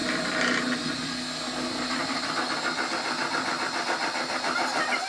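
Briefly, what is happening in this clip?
Electric hand mixer running steadily, its beaters whipping egg whites in a stainless steel bowl toward stiff peaks for royal icing, with a fast light rattle.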